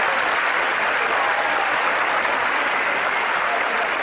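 Audience applauding steadily, a dense continuous clapping.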